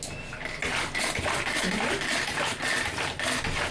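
Tupperware Extra Chef pull-cord mixer being worked by hand, a fast mechanical rattle of clicks starting about a second in, as it whisks eggs into melted chocolate and butter.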